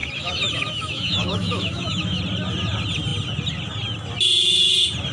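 A basketful of chicks peeping nonstop, many quick high chirps overlapping, over a low murmur of market bustle. About four and a half seconds in, a louder, shrill sound cuts in for under a second.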